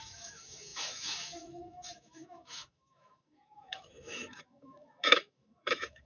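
A plastic bag crinkling and rustling as it is shaken out, then scattered handling noises of potting mix and a small plastic plant pot, with one sharp knock about four and a half seconds in.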